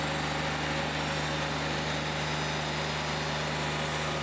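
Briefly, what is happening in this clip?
Wood-Mizer LT40 Wide band sawmill running steadily, its engine humming while the band blade travels through a white oak timber, with a constant hiss of the cut over the engine's drone.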